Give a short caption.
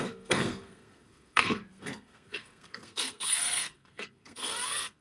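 Metal car parts, a brake drum and wheel hub, being handled, knocked and scraped on a steel workbench in many separate clanks, some ringing briefly.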